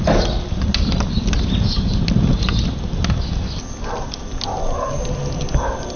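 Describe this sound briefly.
Firewood burning in a smokeless fire pit: sharp crackles and pops scattered irregularly over a low, steady rumble of flame.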